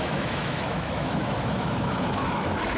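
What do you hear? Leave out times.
Trams and road traffic passing along a city street.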